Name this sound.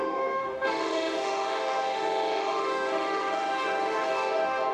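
train horn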